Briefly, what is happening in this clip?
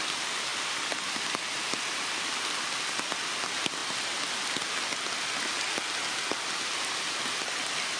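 Steady rain falling, an even hiss dotted with scattered sharper drip ticks.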